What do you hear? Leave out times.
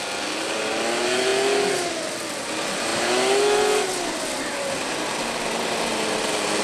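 Snowmobile engines revving up and down.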